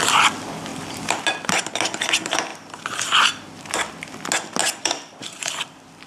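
A utensil stirring thick buttercream in a glass bowl: irregular clicks and knocks against the glass, with a few short soft swishes of the cream being folded.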